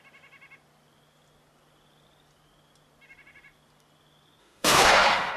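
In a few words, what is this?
revolver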